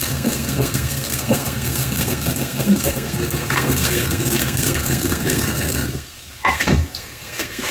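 Sesame seeds being ground in a ridged suribachi mortar with a wooden pestle: a steady rasp with scattered clicks. The grinding stops about two-thirds of the way through, followed by a few sharp knocks.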